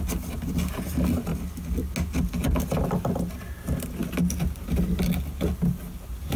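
Small clicks, taps and rubbing as a plastic insert is handled and pressed into place around the bit shaft on a glass grinder's plastic grid work surface, with sharper clicks about two and two and a half seconds in and again near the end. A low steady hum runs underneath.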